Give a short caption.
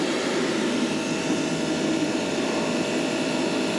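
Pressure washer jet spraying into an HVAC evaporator coil: a loud, steady rush of water spray with the machine running under it, blasting coil cleaner and dirt out through the fins.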